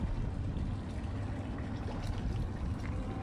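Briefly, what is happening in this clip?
Wind buffeting the microphone in a steady low rumble.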